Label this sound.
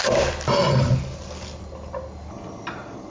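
knife chopping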